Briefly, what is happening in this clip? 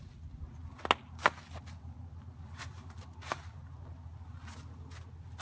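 Bubble wrap popping under a horse's hooves as it walks across the sheet: about six sharp, loud pops at uneven intervals, two of them coming in quick pairs.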